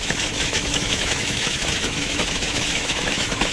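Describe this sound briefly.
Mountain bike rolling downhill over grass: a steady mix of low tyre rumble, bike rattle and a hissing rush.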